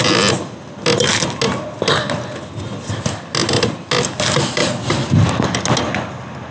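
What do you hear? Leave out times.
Steel wall angles being fastened to a plaster wall with a hammer and a rotary hammer drill.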